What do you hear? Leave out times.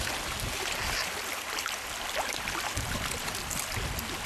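Wind buffeting the microphone in uneven low gusts, over lapping water, with a few small scattered clicks.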